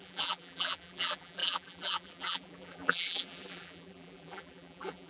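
Pen scratching on paper in quick, even hatching strokes, about two and a half strokes a second for three seconds, then one longer stroke and a few faint light taps.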